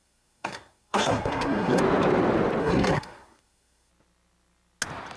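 Handling clunks: a light knock, then about two seconds of steady scraping, sliding noise opening and closing with a sharp clunk, and a single sharp click about five seconds in.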